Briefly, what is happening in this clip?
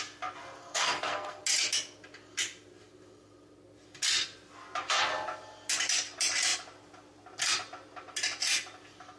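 Wrench and bolts clinking against the metal parts of an outdoor gas heater as the bolts are tightened: irregular sharp metallic clicks and clanks with quiet gaps between them.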